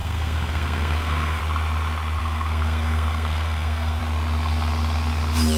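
A small engine runs steadily, its pitch rising over the first second or so, with a hiss above it. About five and a half seconds in, the SS President Coolidge's whistle starts blowing: a loud, steady, deep tone with many overtones.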